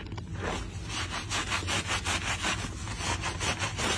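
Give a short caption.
Gloved hands rubbing and squeezing thick shampoo foam into wet hair, a run of repeated squelching rubs on the scalp.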